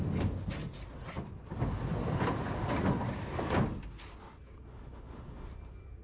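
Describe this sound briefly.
Aluminum jon boat on a wheeled dolly being pushed up onto a pickup's tailgate and into the bed.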